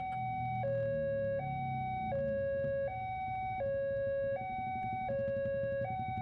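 Railway level-crossing warning alarm from the loudspeaker on the crossing post: a loud two-tone signal alternating high and low, each note about three quarters of a second long, warning that a train is approaching. A low rumble runs underneath.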